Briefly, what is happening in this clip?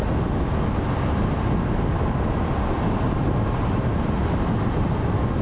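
Steady road noise of a car cruising at expressway speed through a road tunnel: a constant rumble of tyres and wind.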